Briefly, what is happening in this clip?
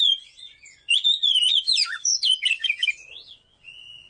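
Male Oriental magpie-robin singing loudly in bursts of rapid, varied whistled notes.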